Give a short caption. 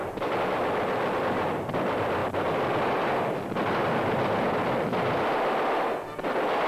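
Flying boat's turret machine guns firing in long, rapid bursts.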